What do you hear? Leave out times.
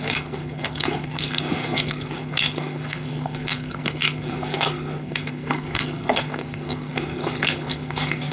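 Close-up eating of toasted bread sandwiches: irregular biting, crunching and chewing with sharp mouth clicks, over a faint steady low hum.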